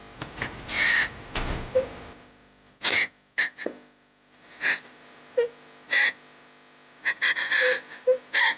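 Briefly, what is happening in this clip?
A young woman sobbing.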